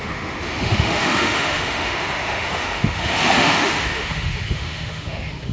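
Small ocean wave lapping up a sandy beach over washed-up beach grass: a rush of water that swells about half a second in, is loudest about three and a half seconds in, then fades as it draws back.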